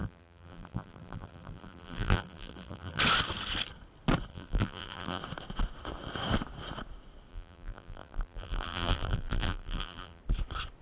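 Close rustling and scraping with scattered sharp knocks and clicks, loudest in two longer bursts about three seconds in and again around nine seconds.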